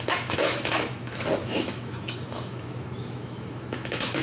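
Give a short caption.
Metal fork and spoon clicking and scraping against a plastic takeaway food container in irregular taps, over a steady low hum.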